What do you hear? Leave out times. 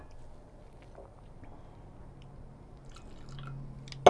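Brewed coffee poured from a glass carafe into a small tasting glass.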